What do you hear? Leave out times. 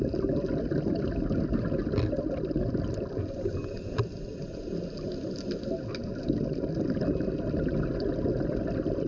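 Scuba regulator breathing heard underwater.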